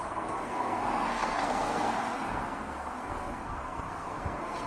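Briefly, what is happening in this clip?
Road traffic: a car passing.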